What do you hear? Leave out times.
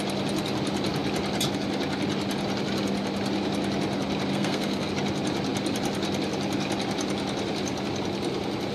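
Textile finishing machinery running, a stenter line carrying fabric: a dense steady mechanical noise with a constant hum and a few sharp clicks.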